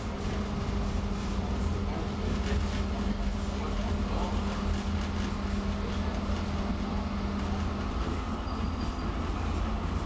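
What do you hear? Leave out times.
Inside a moving tram (light rail car): steady rumble of the wheels on street track with a humming traction motor drive.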